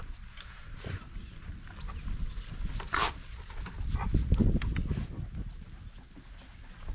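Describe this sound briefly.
Dogs giving short, scattered yips and noises, fainter than barking.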